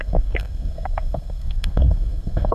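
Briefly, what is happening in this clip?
Lake water sloshing and gurgling around a camera held at and below the surface as a smallmouth bass is released, with a steady low rumble and scattered sharp splashes.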